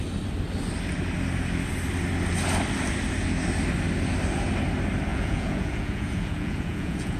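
A cast net splashing down onto a shallow muddy pond about one and a half to two and a half seconds in, over a steady low rumble.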